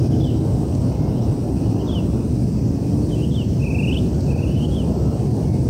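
Steady low rumble of wind on the microphone, with a bird's short high chirps scattered through it and a cluster of calls, including two longer rising notes, about three and a half to four and a half seconds in.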